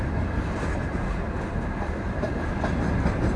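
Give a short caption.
Open gondola wagons of a freight train rolling past close by: a steady heavy rumble of steel wheels on rail, with scattered clicks and knocks from the wheelsets and a faint steady high ringing tone.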